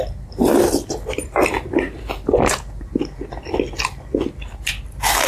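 Close-miked eating: wet chewing of soft egg and potato soup, broken by several short, sharp crunches. The loudest crunch comes near the end, as a chunk of raw onion is bitten.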